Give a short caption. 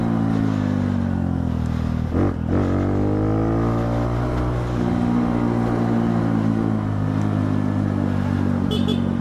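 Honda Pop 110i's single-cylinder four-stroke engine running on the move through an open aftermarket exhaust with the air filter removed, a loud steady drone.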